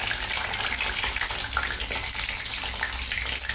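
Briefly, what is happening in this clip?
Breadcrumb-coated paneer strips deep-frying in hot oil in a kadhai.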